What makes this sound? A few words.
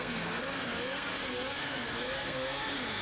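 race car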